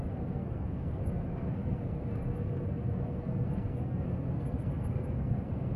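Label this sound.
truck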